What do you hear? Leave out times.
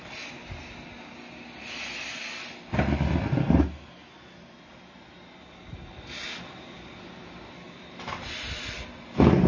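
Vacuum cleaner running with a steady rushing hiss, broken by about fifteen loud, short bursts at irregular intervals as the nozzle sucks up scraps of popped rubber balloons.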